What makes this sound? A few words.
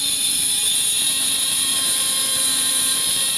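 grinder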